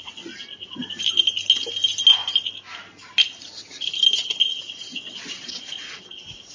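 An otter and a monkey scuffling at play on a concrete floor: soft scrabbling with a few sharp clicks and clinks, the sharpest about two and a half and three and a half seconds in. A steady high pulsing trill runs beneath them.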